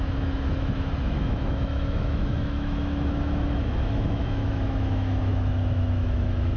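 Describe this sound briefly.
Triumph Tiger 900 Rally Pro's three-cylinder engine heard from the bike while riding, its note rising and falling repeatedly with the throttle through a series of bends, over a steady rush.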